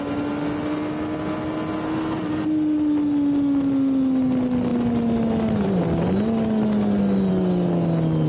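Suzuki Hayabusa inline-four engine running hard on track, heard from an onboard camera with heavy wind rush. The engine note holds steady for a few seconds, then falls steadily as the bike slows, with a brief dip and recovery about six seconds in.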